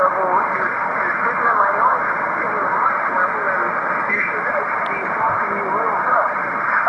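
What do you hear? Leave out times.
A weak amateur-radio voice on the 40-metre band (7.268 MHz) coming through a speaker, half-buried in static and hiss.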